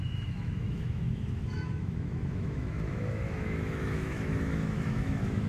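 Street traffic with a motor scooter passing close by, its engine sound swelling and then fading between about three and five seconds in, over a steady low traffic rumble.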